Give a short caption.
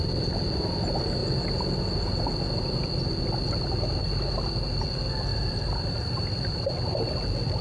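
Water gurgling and sloshing around a kayak on a river, over a low steady rumble.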